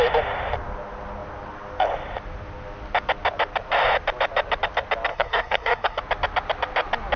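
A voice heard over a radio for about a second and a half, then from about halfway through a rapid, even run of clicks, some six a second, which is the loudest sound.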